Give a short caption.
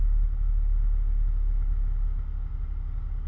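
Snowmobile engine running under way, with heavy wind rumble on the microphone.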